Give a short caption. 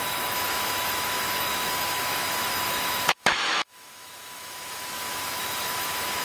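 Steady cabin noise of a small single-engine propeller plane in cruise: engine, propeller and airflow as one even roar.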